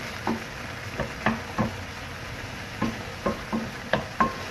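Wooden spatula knocking and scraping against a frying pan while chicken mince and chopped vegetables are stirred, about a dozen short strokes at an uneven pace, over a faint sizzle of the food frying.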